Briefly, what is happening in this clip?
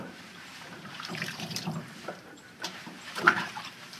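Wet, squelching scrubbing of a lathered standard poodle's coat, as hands squeeze and rub shampoo suds through the soaked hair. Four louder squishes stand out.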